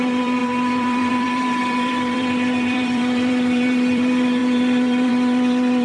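CNC router spindle running with a steady whine as its grooving cutter mills channels into a drywall board, over the even rushing noise of the cut.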